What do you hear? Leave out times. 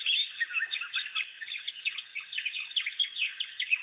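A pack of African wild dogs twittering: a continuous chatter of many overlapping high-pitched chirps and squeaks, with louder flurries now and then.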